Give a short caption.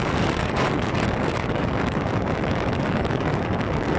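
Sea waves washing onto a beach, with strong wind buffeting the microphone.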